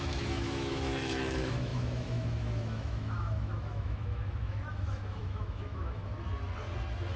Silverstone Circuit, Towcester, UK - british motorcycle grand prix 2019 ... moto grand prix ... fp1 contd ...
british motorcycle grand prix 2019 ... moto grand prix fp1 contd ... some commentary ... lavalier mics clipped to bag ... background noise ... the disco goes on ...
East Midlands, England, UK, 23 August, 10:30